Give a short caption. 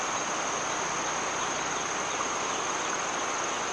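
Insects calling in one unbroken, steady high-pitched drone, over a constant background hiss.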